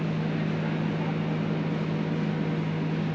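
Besan (gram flour) milling plant running: a steady machine hum with a constant low drone. One short knock comes near the end.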